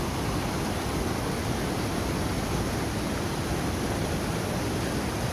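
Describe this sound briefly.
Kuthungal waterfall in full monsoon flood: a loud, steady rush of falling water and the swollen river below.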